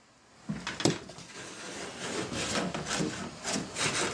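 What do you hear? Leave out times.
Thin aluminum soffit sheet being handled and slid over wood.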